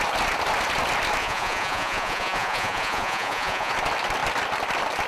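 Audience applauding: many hands clapping in a dense, steady patter, louder than the talk around it.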